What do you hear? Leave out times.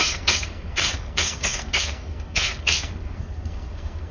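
Aerosol can of satin varnish spraying in many short, quick bursts.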